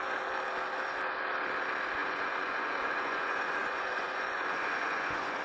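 Precision Matthews PM-1127VF-LB metal lathe running steadily with its spindle at about 58 rpm, turning down the threads on a short length of Acme threaded rod.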